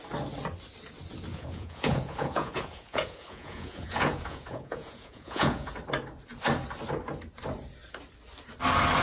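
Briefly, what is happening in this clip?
A knife shaving the rim of a stationary wooden bowl by hand, heard as faint scattered scrapes and clicks.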